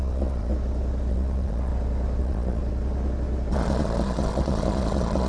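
Twin piston engines of a light airplane idling just after their first start in 37 years, running a little rough with a pop-pop sound. Heard from inside the cockpit at first; a little over halfway through the sound turns suddenly louder and crisper.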